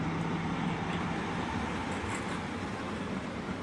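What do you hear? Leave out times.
Historic metre-gauge Rhaetian Railway passenger coaches rolling slowly past, their wheels rumbling on the rails.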